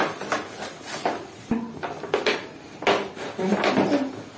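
Cardboard toy box with a plastic window being handled and opened: a string of scrapes, taps and knocks as flaps and the inner tray are pulled about, with the sharpest knock about three seconds in.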